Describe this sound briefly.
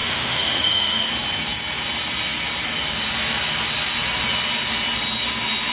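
Skilsaw table saw running steadily, at times cutting pre-glued pine panels.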